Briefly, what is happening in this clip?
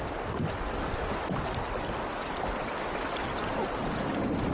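Wind on the microphone and water moving over a shallow rocky creek edge, with several low knocks and thumps as a plastic fishing kayak is handled in the shallows.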